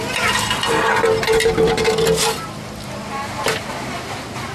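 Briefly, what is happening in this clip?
A corrugated sheet being dragged aside over dry leaves and palm stems: a burst of rustling and scraping.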